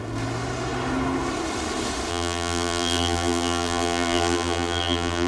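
Outdoor ambience: a steady low hum with a soft hiss, and a few short high chirps from about three seconds in.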